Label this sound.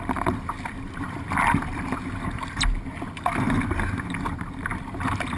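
paddling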